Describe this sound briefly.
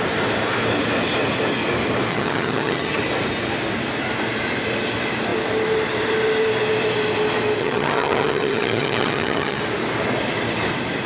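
Double-stack container cars of a BNSF freight train rolling past: a steady, loud rumble and rattle of steel wheels on rail.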